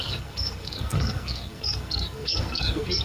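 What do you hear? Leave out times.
Baby birds in the nest chirping to beg for food.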